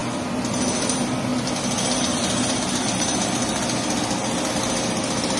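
Kivertron LA-60T automatic parts washer running: a steady pump hum under the hiss of water spraying from its nozzle bar onto the parts basket.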